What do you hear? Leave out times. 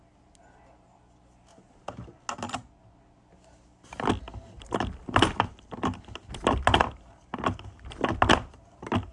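Hard tools being handled and set down on a metal workbench: a few scattered clicks.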